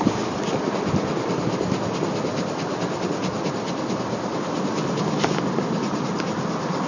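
White Winsor & Newton coloured pencil rubbed over a layer of blue pencil on paper to blend the colours: faint, steady scratching of the pencil lead on the paper.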